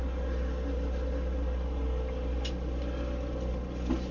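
Sportfishing boat's engine idling with a steady low hum. A light click sounds a little past halfway and a brief knock near the end.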